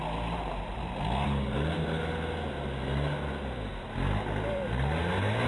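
Off-road Toyota 4x4's engine revving up and down several times, its pitch climbing and dropping as the throttle is worked on a rough trail.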